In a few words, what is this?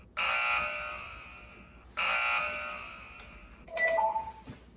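buzzer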